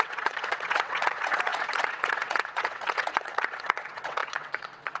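A small crowd applauding, with separate hand claps heard, thinning out and dying down toward the end.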